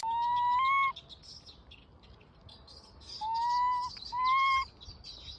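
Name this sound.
macaque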